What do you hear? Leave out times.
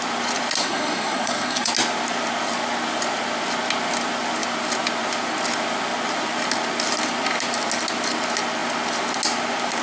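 Steel lock pick working the pins of a Sargent six-pin cylinder under light tension from a tension wrench: scattered, irregular small metallic clicks and ticks as the pick lifts the pin stacks, over a steady low hum.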